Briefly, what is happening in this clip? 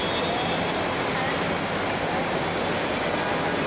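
A steady, even hiss of terminal and crowd ambience with indistinct voices, broken by a few short, faint high tones.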